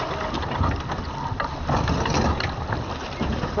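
Wind buffeting the microphone and water rushing past the hull of a T-10 sailboat under way, with several sharp clicks and knocks of deck hardware as the crew takes the spinnaker down.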